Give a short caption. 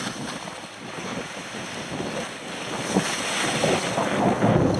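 Skis sliding and scraping over snow.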